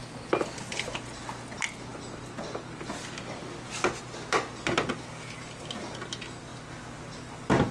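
Scattered clinks and knocks of a blender jar and drinking glasses being handled and tapped together while a thick smoothie is poured, with a louder cluster of knocks near the end.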